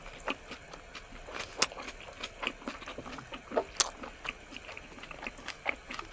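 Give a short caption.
Mukbang mouth sounds: scattered wet clicks and smacks of chewing.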